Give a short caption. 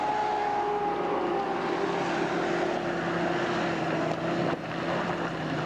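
Off-road 4x4 engine running under load, its revs rising and falling slowly.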